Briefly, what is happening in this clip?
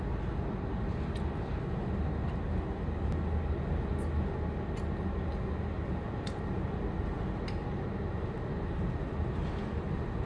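Steady low rumble aboard a cargo ship underway at sea, with a few faint ticks scattered through it.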